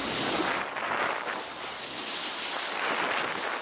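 Wind buffeting the microphone over the rush and splash of water along the bow of a dive boat under way.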